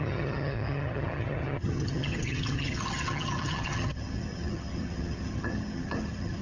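Water poured from a steel kettle into a ceramic mug, splashing for a couple of seconds, then a few light taps of a wooden spoon against the cup.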